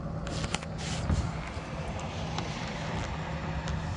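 Steady low hum of a car engine idling, with scattered clicks and rustles from hands and the camera handling the hoses around the engine, the loudest about a second in.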